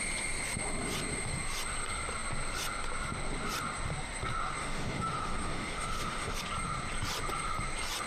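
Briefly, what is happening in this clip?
A large knife slicing firm raw green mango into long strips by hand, a run of short sharp cuts and clicks.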